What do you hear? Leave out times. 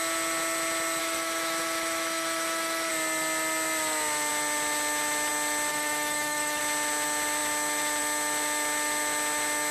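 Electric motor and propeller of a Skywalker FPV plane in cruise, a steady whine over constant hiss.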